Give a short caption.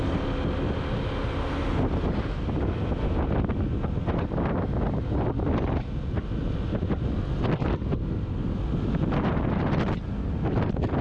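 Riding noise on a Honda ADV 150 scooter: wind buffeting on the microphone mixed with engine, tyre and traffic noise.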